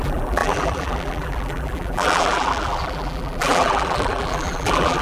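Badminton rackets striking a shuttlecock in a rally: four sharp hits about a second and a half apart, each echoing briefly in the hall.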